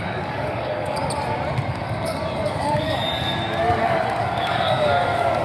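Volleyball rally in a large sports hall: ball hits and sneaker squeaks on the court over a steady babble of players and spectators, with short high referee whistles about halfway through and near the end.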